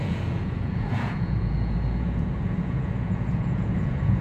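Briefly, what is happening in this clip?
Car driving along a street, heard from inside the cabin: a steady low engine and road rumble.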